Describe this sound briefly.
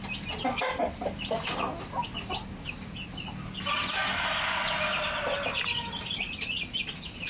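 Chickens clucking and calling.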